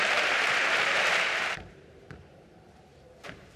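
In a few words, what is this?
applause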